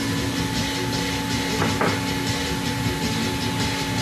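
Steady mechanical hum with several constant tones over a low rumble and hiss, with a few light clicks about two seconds in.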